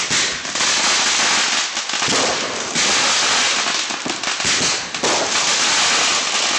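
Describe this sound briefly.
Aerial fireworks going off. A few separate bangs come first.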